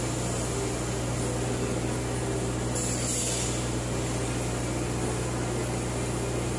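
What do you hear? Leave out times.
Komatsu PC78UU mini excavator's diesel engine idling steadily.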